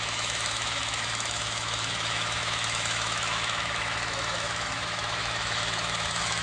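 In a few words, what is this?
tractor engine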